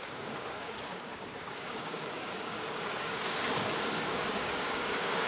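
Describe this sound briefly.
Ocean surf: small waves breaking and washing up the shore.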